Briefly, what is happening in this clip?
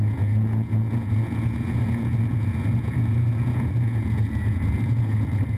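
A 4.2-litre race boat's engine running hard at speed, a steady loud drone with small rises and falls in pitch, over the rush of wind and spray.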